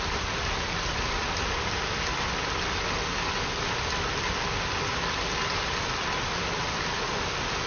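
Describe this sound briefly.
Steady rain: an even, unbroken hiss of many drops falling.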